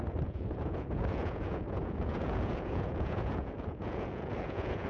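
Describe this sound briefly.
Wind of 30 knots and more buffeting the microphone: a loud, rushing noise that swells and eases with the gusts.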